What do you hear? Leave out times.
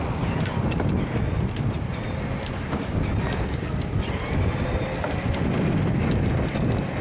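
Wind buffeting the microphone, with the rolling rattle of a battery-powered Power Wheels Lightning McQueen ride-on toy car's plastic wheels on a concrete sidewalk.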